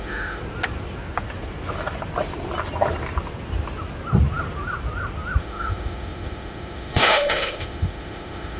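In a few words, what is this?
air rifle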